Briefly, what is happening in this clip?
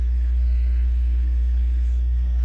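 Steady low electrical hum with a faint high-pitched whine above it.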